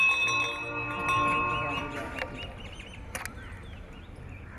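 A bell rings at once and its tone dies away over about two seconds: the dressage judge's bell that tells the rider to begin the test. Birds chirp throughout, and there is a sharp click about three and a half seconds in.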